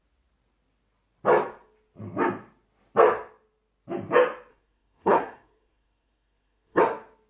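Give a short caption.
Samoyed puppy barking at its own reflection in a mirror: about fifteen short, sharp barks, one at a time.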